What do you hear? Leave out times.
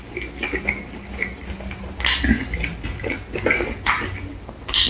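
A person chewing a mouthful of soft turkey sandwich: scattered soft mouth smacks and clicks.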